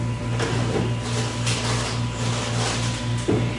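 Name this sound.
drawer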